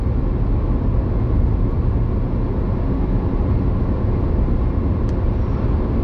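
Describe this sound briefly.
Steady road and engine noise of a car driving, heard inside the cabin, with a low rumble and no changes.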